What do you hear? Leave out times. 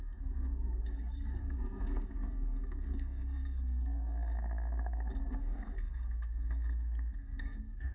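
Small vehicle engine, most likely the ranch's ATV, running steadily as it drives along a dirt road.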